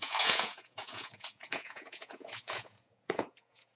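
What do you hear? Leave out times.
Clear plastic wrapping crinkling and tearing as it is peeled open by hand from around a trading card.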